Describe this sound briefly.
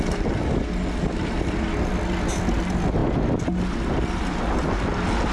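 Street ambience.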